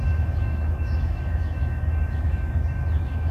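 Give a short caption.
Distant freight train rumbling as it moves off, a steady low rumble with a faint steady high-pitched whine over it. Birds chirp lightly now and then.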